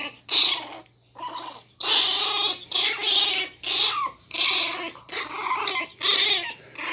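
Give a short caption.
Miniature pinscher puppies play-growling and yapping while tugging at a toy: a long run of short, high-pitched growls and yaps, one after another with brief pauses.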